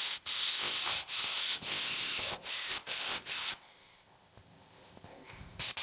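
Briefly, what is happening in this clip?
Side-cup air spray gun spraying rust converter paint: a loud, steady hiss of compressed air and atomised paint.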